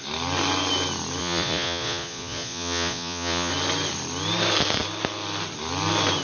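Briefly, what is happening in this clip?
Backpack brush cutter's small engine running and revving up and down over and over as the spinning head cuts grass.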